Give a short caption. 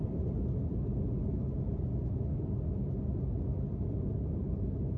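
Embraer E175's twin turbofan engines spooling up to takeoff thrust.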